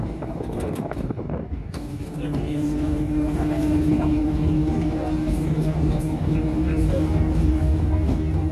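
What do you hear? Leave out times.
1926 electric tramcar running on its rails, heard from the open front platform.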